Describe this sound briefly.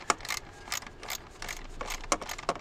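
Socket ratchet wrench clicking in short, irregular runs as a loosened bolt is backed out of the engine.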